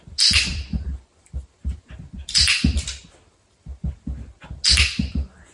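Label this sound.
dog paws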